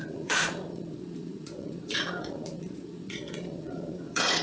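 An egg cracked on the rim of a stainless steel bowl: one sharp knock about half a second in, then softer shell sounds, and a sharper clatter near the end, with a faint steady hum underneath.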